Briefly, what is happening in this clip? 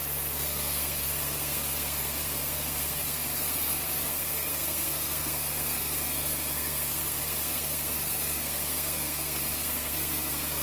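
Large band sawmill running steadily as its blade rips lengthwise through a big trembesi (rain tree) log: a constant low machine hum under an even sawing noise.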